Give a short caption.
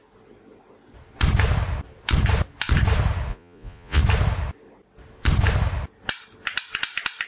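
Pistol gunshots, a string of sharp cracks each trailing off in an echo, some single and some in quick runs of two or three, with short gaps between them.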